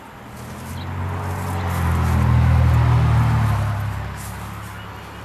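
A motor vehicle driving past: a low engine rumble with road noise that grows louder to a peak about two and a half seconds in, then fades away.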